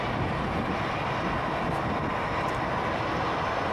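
Twin-engine jet noise from an Airbus A320-family airliner as it rolls along the runway: a steady, even rush without rises or breaks.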